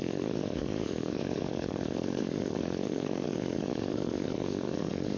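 Flex-wing microlight trike's engine and propeller running steadily in flight, an even drone that holds constant pitch throughout.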